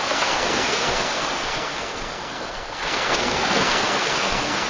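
Steady rushing noise of a Beriev Be-200 amphibious jet's engines and water spray as it taxis on the sea, swelling and easing unevenly, and duller for about a second a couple of seconds in.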